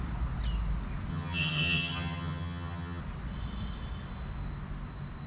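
Outdoor ambience: a steady low rumble with a few brief high chirps about one and a half and three and a half seconds in, fading out near the end.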